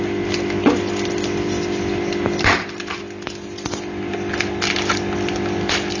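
Hands handling a wet plastic fish bag in a plastic tub of water: soft rustling, with two sharp clicks, one about half a second in and a louder one about two and a half seconds in. A steady low hum sits underneath.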